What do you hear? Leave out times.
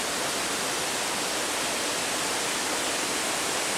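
Waterfall rushing: a steady, even roar of falling water.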